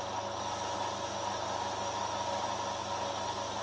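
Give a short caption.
Vertical milling machine running.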